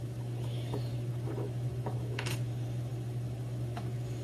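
Light-up Lego bricks being handled and fitted together: a few faint, short plastic clicks, the clearest about two and a half seconds in, over a steady low hum.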